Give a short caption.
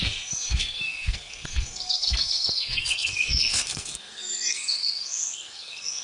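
Black stork chicks flapping their wings on the nest.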